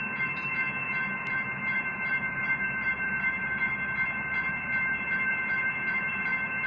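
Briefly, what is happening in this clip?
Railroad grade-crossing warning bell ringing steadily, heard from inside a car, warning of an approaching train.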